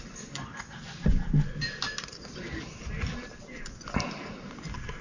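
Handling noise of steel slip-joint pliers and a RAM stick: light metallic clinks and small clicks, with one louder knock about a second in.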